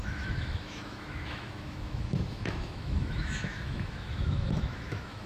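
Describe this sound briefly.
Footballs struck on a training pitch.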